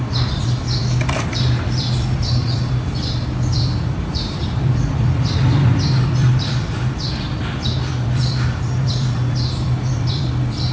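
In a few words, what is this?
bird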